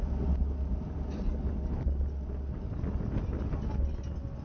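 Wind buffeting the microphone of a racing cyclist's onboard camera at speed: a heavy, steady low rumble, with a few faint clicks and rattles.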